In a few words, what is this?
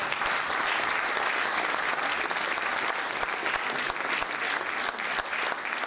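applause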